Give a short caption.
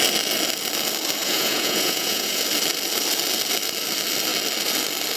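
Gasless MIG welding arc burning Deka self-shielded flux-cored wire on steel tube.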